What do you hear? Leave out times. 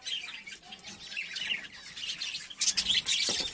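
Budgerigars chirping and squawking in rapid, overlapping calls.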